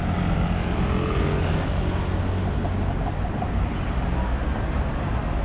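City street traffic: cars driving through an intersection, with a steady low engine hum that fades out about two-thirds of the way through.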